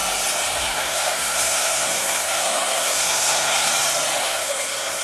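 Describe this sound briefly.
Bar glass chiller blasting cold compressed gas into an upturned glass to frost it: a loud, steady hiss.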